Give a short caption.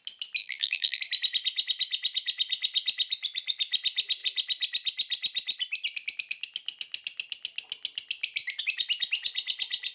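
Lovebird ngekek: a few sharp single calls.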